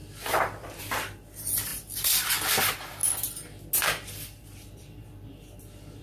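A sheet of pattern paper rustling as it is lifted, turned over and smoothed flat, in several short swishes, with one sharp click about two seconds in.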